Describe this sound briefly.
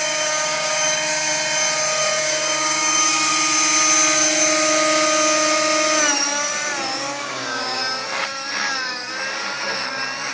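Align T-Rex 600 radio-controlled helicopter flying.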